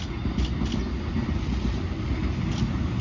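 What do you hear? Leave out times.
Low rumble of a vehicle in motion, growing louder, with scattered clicks and rattles.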